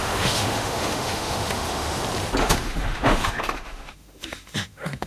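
Scuffling and footsteps of people struggling through snow over a steady rushing noise, with a sharp thump a little after two and a half seconds in. A few quieter knocks and steps follow.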